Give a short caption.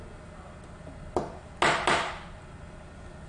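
A few sharp knocks and clinks from handling a plastic tub of cookie dough mixture.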